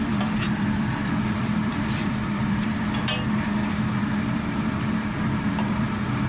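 Corned beef, sauerkraut and a boxty potato pancake sizzling on a flat-top griddle over a steady low mechanical hum, with one sharp click about three seconds in.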